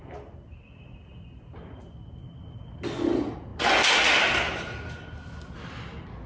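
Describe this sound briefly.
Incline barbell bench press set.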